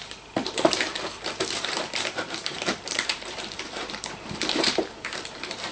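Plastic packaging bags crinkling and rustling as they are handled, with irregular crackles and small clicks against cardboard.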